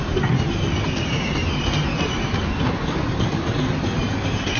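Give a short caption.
Loaded steel wheelbarrow rolling over dirt, its wheel squeaking in a wavering high tone over a steady rumble.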